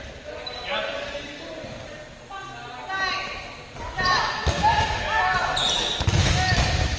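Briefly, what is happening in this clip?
Dodgeballs thudding and bouncing on a hardwood gym floor again and again, among players' shouts and talk.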